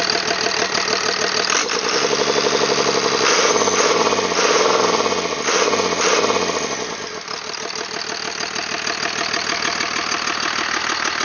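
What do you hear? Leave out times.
Dodge 24-valve Cummins 5.9 L inline-six turbo diesel with a P7100 injection pump, running steadily at idle.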